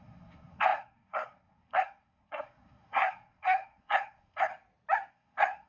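A puppy barking in a quick, steady run of short, sharp barks, about two a second, starting about half a second in.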